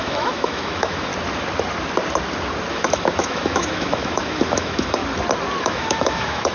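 A hand-held stone pounding and grinding green plant matter in a metal pan: sharp, irregular knocks and clicks of stone on metal, roughly three or four a second, over a steady background hiss.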